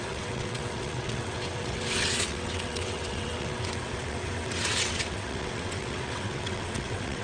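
Steady low background hum, with two brief hissing scrapes about two and four and a half seconds in.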